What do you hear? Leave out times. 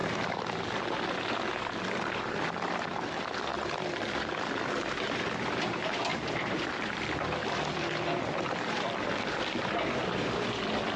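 A 4x4 driving along a rutted dirt trail: steady engine drone mixed with tyre and wind noise, with scattered knocks and rattles over the bumps.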